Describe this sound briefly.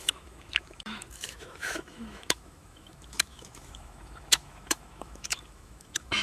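A person eating green tamarind dipped in chili paste.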